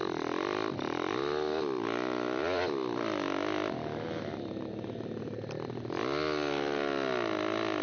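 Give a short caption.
Kawasaki KLX dirt bike's stroked 177 cc single-cylinder four-stroke engine revving hard under riding, its pitch climbing and falling again and again as the throttle is opened and closed through the gears.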